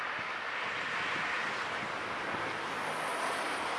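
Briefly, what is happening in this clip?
Electric multiple unit passing on the station tracks, its wheels clattering over rail joints and points with some wheel squeal.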